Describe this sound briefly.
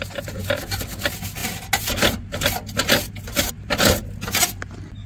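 Brushing and scraping inside the heat exchanger flueways of an Ideal Mexico Slimline 2 boiler to clear loose dust and debris.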